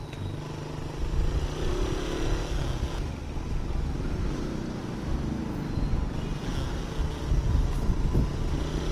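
Suzuki Raider 150 motorcycle's single-cylinder engine running steadily while riding through town traffic, with a low rumble of wind and road noise underneath.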